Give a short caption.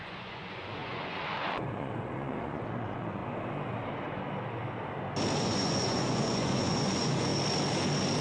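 Lockheed C-130 Hercules's four Allison T56 turboprop engines running: a steady high whine over a deep propeller drone.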